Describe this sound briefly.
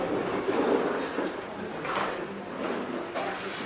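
Scattered knocks, bumps and scraping in a hall, typical of set pieces being moved about on a darkened stage.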